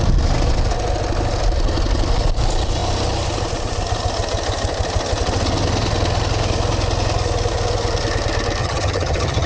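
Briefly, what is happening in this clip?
Ural Tourist sidecar motorcycle's flat-twin engine running steadily while riding over a rough dirt track.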